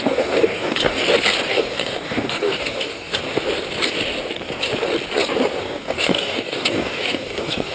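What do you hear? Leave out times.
Classic cross-country skis sliding and scraping along groomed tracks in snow, a continuous uneven hiss, with frequent sharp clicks from the ski poles planting.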